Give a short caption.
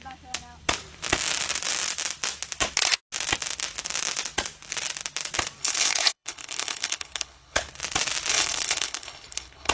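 Small handheld aerial firework, roman-candle type, firing a string of shots.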